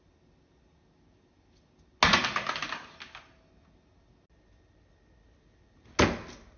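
Two clattering impacts about four seconds apart, each with a short rattle that dies away, as small tossed objects land on hard kitchen surfaces. The first is a plastic coffee pod clattering onto a glass-top stove.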